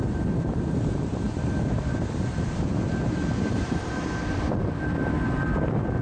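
Jet engines of a twin-engine Boeing airliner climbing out just after takeoff: a steady low rumble with a thin, steady whine above it.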